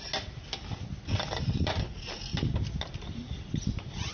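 Bicycle hand pump being worked, pushing air through its hose into a large rubber balloon, heard as irregular rubbing and clicks that grow into loud, even pump strokes right at the end.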